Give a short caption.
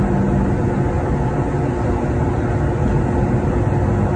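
Steady low machine hum with several faint steady tones over a light hiss: room and equipment noise.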